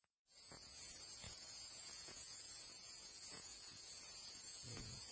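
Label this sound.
insects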